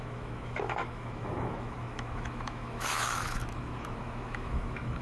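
A Milwaukee cordless power tool runs in a short burst of about half a second, a little past halfway, turning a battery bracket bolt with a 13 mm socket on a long extension. Light clicks and clanks of the socket and extension on metal come before it.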